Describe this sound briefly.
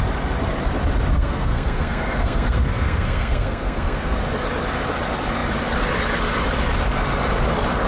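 BNSF diesel freight locomotive engines running with a steady drone.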